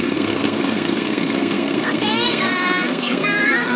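Small river boat's engine running steadily under way. High-pitched voices call out over it from about halfway through.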